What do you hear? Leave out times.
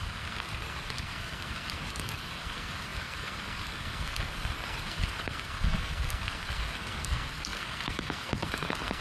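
Steady monsoon rain falling.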